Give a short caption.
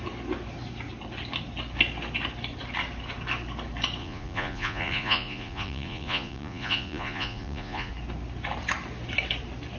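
A person chewing a mouthful of food with the mouth closed: faint wet mouth clicks and smacks at an irregular pace.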